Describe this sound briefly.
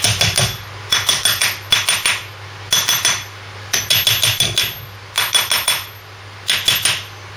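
Hammer and drift tapping the front output bearing's outer race home into a Land Rover LT76 transfer box casing.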